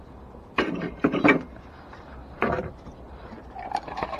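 Handling noise from metal scrap finds: a few knocks and scrapes as a heavy pole is put down and the next piece picked up, in three short bursts about a second apart.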